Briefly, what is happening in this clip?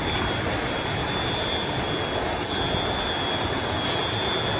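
Outdoor rural ambience dominated by a steady, high-pitched insect drone of several shrill notes.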